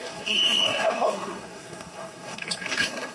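Chatter of several voices, with a brief high steady tone about half a second in and a few light metallic clinks near the end.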